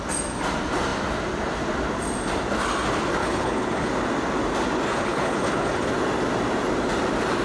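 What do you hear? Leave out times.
R32 subway train running through the station at speed without stopping.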